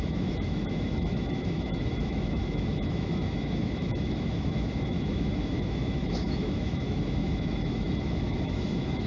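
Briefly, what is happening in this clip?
Jet airliner cabin noise on approach, heard from a window seat next to the engine: a loud, steady rumble of engine and airflow with two steady high whining tones on top.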